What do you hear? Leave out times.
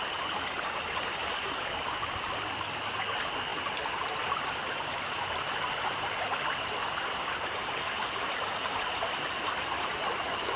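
Rain-swollen creek rushing steadily over its bed.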